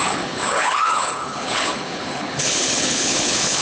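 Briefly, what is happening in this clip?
Industrial pick-and-place robot arm's servo drives whining, rising and falling in pitch again and again as the arm moves.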